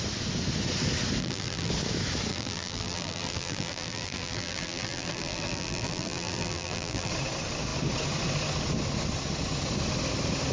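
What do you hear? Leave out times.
City street traffic heard from a moving bicycle: motor vehicle engines running and idling around it, with wind rushing over the microphone in the first part.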